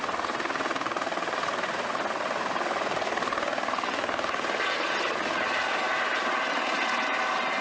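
A Eurocopter EC130 helicopter lifting off: the main rotor beats rapidly and steadily over the running turbine. A higher whine comes up about halfway through as it climbs away.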